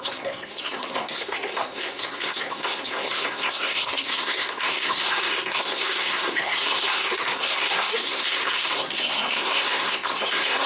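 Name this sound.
liquid pouring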